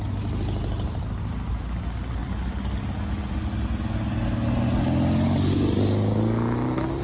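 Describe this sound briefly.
Air-cooled Volkswagen Beetles driving past one after another.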